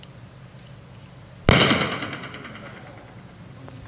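A single loud, sharp bang about halfway through, ringing and dying away over about a second.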